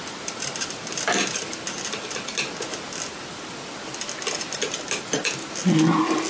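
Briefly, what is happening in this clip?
Metal palette knife scraping and dabbing thick acrylic paint on a canvas, in groups of short, scratchy strokes.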